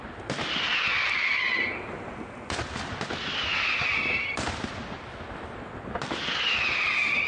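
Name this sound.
fireworks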